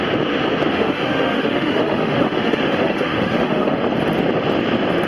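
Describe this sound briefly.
Airbus A380's four jet engines running loud and steady as the airliner rolls along the runway.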